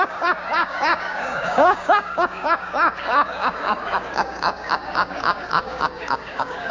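Laughter: a long run of quick ha-ha bursts, about four a second, trailing off near the end.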